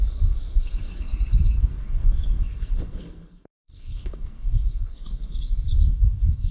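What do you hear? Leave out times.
Songbirds singing.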